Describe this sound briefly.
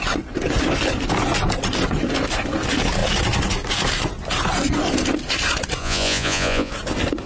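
Close-miked biting and crunching of hard ice, a dense run of sharp cracks and crackles, with gloved hands scraping the ice in a plastic tub.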